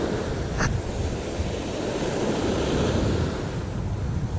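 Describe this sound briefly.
Surf breaking and washing on a pebble beach, with wind buffeting the microphone.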